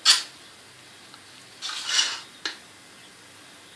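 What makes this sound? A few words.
knife scraping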